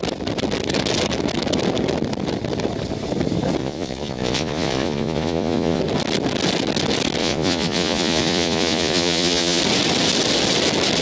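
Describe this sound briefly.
Wind rushing over the microphone of a camera held in an open Test Track ride vehicle running at speed, with the car's running noise beneath.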